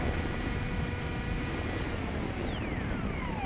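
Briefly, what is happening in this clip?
Multiplex Easystar electric RC glider heard from its onboard camera: the electric motor and propeller whine at a steady pitch over rushing wind.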